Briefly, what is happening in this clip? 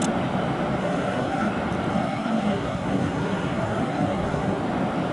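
Distant passenger train crossing a hillside viaduct: a steady, even rumble.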